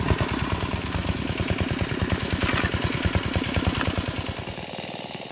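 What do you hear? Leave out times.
A small engine running steadily with a fast, even low pulse.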